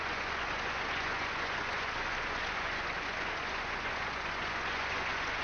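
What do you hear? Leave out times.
Audience applauding in a large hall to welcome the conductor to the podium.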